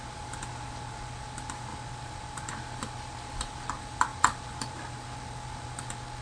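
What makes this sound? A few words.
computer mouse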